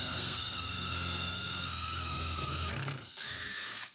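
Uaoaii cordless brushless impact wrench with a drill-chuck adapter, running a twist bit into wood on its lowest setting, its motor whining steadily. It eases off briefly about three seconds in, runs again, then stops just before the end.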